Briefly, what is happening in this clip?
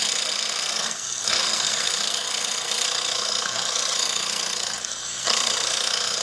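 Abrasive grinding wheel on a homemade camshaft grinder grinding a steel camshaft lobe.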